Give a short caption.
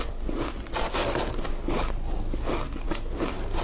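Crunching and chewing of compacted shaved ice dusted with matcha powder: a dense, irregular run of crisp crunches as mouthfuls are bitten and ground.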